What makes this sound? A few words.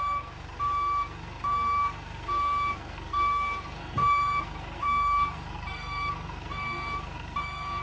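reversing alarm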